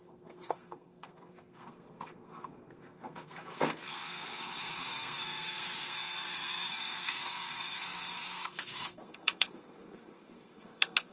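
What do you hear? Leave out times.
Cordless drill running in a drill guide, boring a mounting hole into the epoxy granite lathe bed.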